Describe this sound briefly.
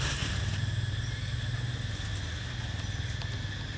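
Steady insect drone in the forest, a continuous high, even whine with overtones, over a low rumble.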